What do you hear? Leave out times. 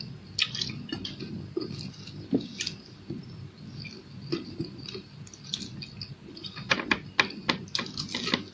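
Close-up mouth sounds of a person chewing and biting fried fish, with many short sharp clicks throughout.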